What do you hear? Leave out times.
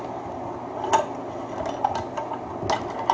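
Hand-cranked wire stripping machine being turned as insulated wire feeds through its blade and rollers: irregular clicks and knocks from the mechanism, with no steady rhythm.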